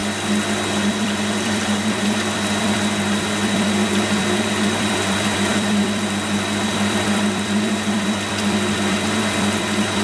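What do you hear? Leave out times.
Milling attachment's electric motor running steadily, driving an end mill through a 6 mm keyway slot in a bright mild steel shaft, with a thin high whine throughout.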